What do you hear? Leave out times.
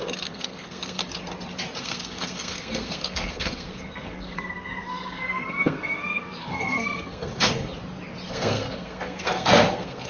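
Rabbits tugging at and chewing a dried comfrey leaf, the dry leaf rustling and crackling.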